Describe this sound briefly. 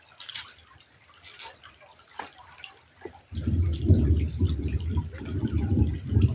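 Water dripping and lightly splashing.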